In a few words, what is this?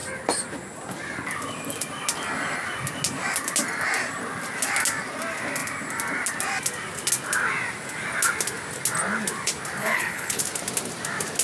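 crow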